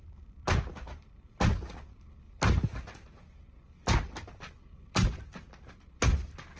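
Seven sharp, heavy thuds, roughly one a second, each ringing briefly in a small room.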